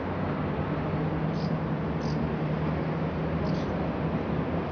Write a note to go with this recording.
Auf dem Balkon. 23. Stockwerk.